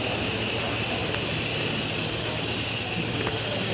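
Steady hiss of gas-fired live-steam model locomotives, even in level throughout, with faint voices behind it and a couple of light clicks.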